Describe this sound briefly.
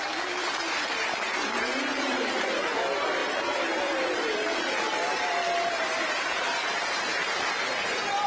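A large audience applauding steadily, with scattered voices calling out over the clapping.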